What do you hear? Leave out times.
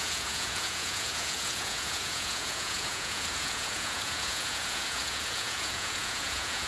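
Heavy rain pouring onto floodwater, a steady dense hiss of splashing with no let-up.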